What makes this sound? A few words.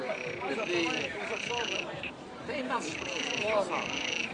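animal calls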